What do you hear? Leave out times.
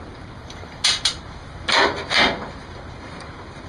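Short metallic clicks and knocks of steel screws and a steel nut plate being handled against a steel hinge mount.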